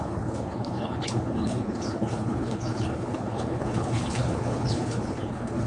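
House sparrows chirping: a quick run of short, high chirps, two or three a second, over a steady low hum.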